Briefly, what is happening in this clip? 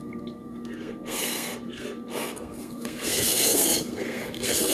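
Person slurping instant noodles from a frying pan with chopsticks.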